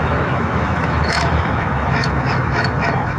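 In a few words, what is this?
pipe fitting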